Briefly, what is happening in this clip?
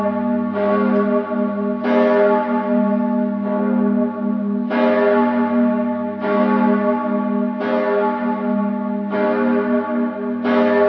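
The largest bell, a 1957 Bochumer Verein cast-steel bell tuned to A-flat, swinging and tolling on its own.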